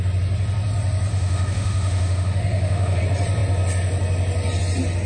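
WDP4D diesel locomotive's EMD two-stroke V16 engine running loud as it passes close by, a deep, rapidly pulsing throb.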